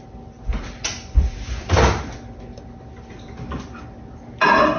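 Light knocks of a bowl being handled, then near the end two sharp loud clunks as the over-the-range microwave's door is shut.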